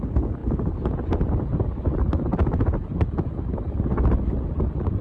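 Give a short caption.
Strong air buffeting from the blades of a 50-inch Casablanca Delta II ceiling fan running close over the microphone, a loud, rough, steady rush with scattered sharp clicks.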